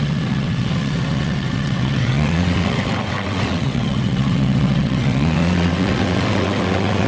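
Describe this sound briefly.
Gyrocopter piston engine and pusher propeller running on the ground.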